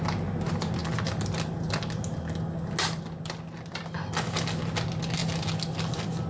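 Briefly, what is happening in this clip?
Plastic zip-lock freezer bag crinkling and clicking as hands squeeze the air out and press its zipper seal shut.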